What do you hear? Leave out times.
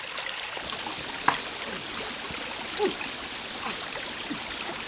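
Shallow rocky stream trickling steadily.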